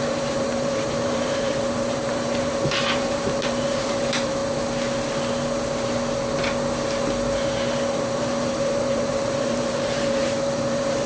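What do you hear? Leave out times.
Steady electrical hum.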